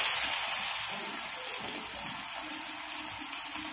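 Besan-battered fritters shallow-frying in a little oil in a nonstick frying pan: a steady sizzling hiss, loudest as it starts and then settling.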